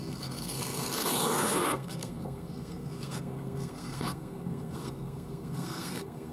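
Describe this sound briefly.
Paper being sliced by a freshly sharpened knife blade in a paper-cutting sharpness test.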